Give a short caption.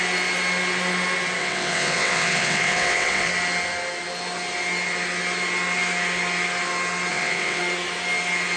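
Electric sander running steadily for a light sanding of primed wood, to even out the surfaces.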